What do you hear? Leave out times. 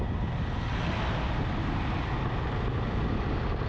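Steady road noise from a moving motorcycle in city traffic, with a heavy low rumble.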